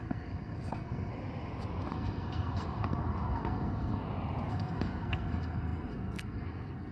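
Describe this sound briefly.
Tennis balls being hit by rackets and bouncing on a hard court: a few sharp, isolated pops.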